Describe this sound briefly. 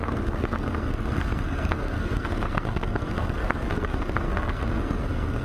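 Single piston engine of a Cessna jump plane running steadily in flight, with heavy wind rush on the tail-mounted camera.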